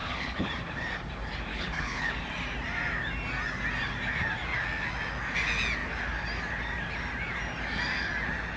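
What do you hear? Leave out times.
A flock of waterbirds calling continuously, many overlapping calls at once.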